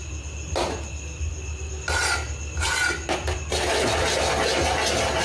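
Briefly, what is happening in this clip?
Metal spoon scraping against an aluminium pot while stirring a thick mass of homemade butter: a few separate scrapes.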